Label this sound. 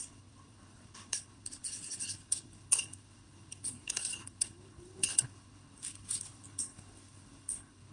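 pepper mill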